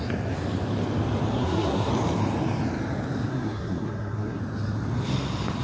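Outdoor street noise: a steady low rumble of wind on the microphone and traffic, with a brief louder bump near the end.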